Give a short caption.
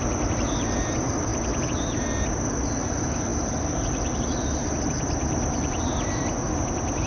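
Steady outdoor ambience: a constant high-pitched insect trill over a steady low rush.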